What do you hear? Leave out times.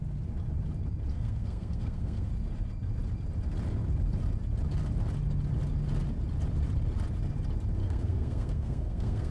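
Dead silence.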